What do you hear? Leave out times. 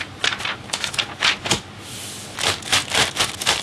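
Plastic model-kit runners clicking and clacking against each other as they are handled and unpacked, dozens of sharp knocks.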